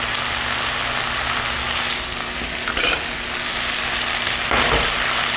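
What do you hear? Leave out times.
Pork belly, squid and tofu strips sizzling as they stir-fry in hot oil in a skillet, stirred with a wooden spatula.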